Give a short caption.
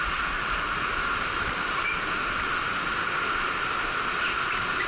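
Steady rush of a cave stream and its small waterfall.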